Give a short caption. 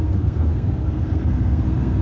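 Mercedes-Benz coach heard from inside its passenger cabin: a steady low engine and road rumble, with a faint hum that shifts a little in pitch now and then.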